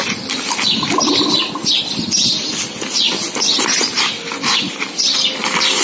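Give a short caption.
Birds chirping over and over.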